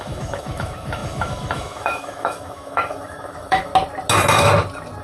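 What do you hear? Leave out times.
Wooden spatula scraping and tapping a steel pan as wet masala is scraped out into a clay pot, with scattered knocks of wood against metal and clay.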